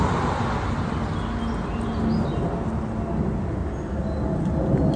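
Outdoor background: a steady low rumble of distant traffic, with a few faint short high chirps.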